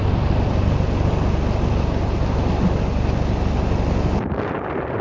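Heavy rain falling steadily as a dense, even hiss. Near the end it cuts off abruptly, giving way to duller, gusty wind noise on the microphone.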